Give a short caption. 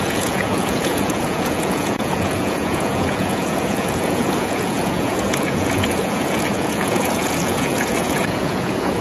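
Shallow stream rushing steadily over stones.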